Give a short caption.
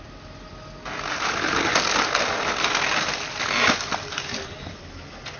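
Woodcracker hydraulic splitting head on a Cat M313C wheeled excavator crushing and splitting a log.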